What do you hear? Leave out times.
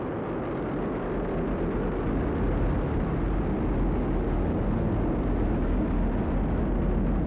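Falcon 9 first stage's nine Merlin 1D engines firing in ascent.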